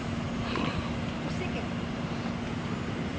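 Steady street background of idling vehicle engines and road noise, with a low steady hum and a few faint ticks.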